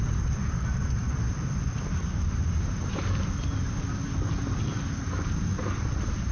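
Outdoor ambience: a steady rumble of wind on the microphone under a constant high-pitched insect drone, with a few faint light taps.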